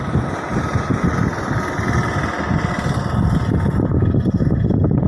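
Wind buffeting a phone microphone outdoors: an uneven, gusty rumble.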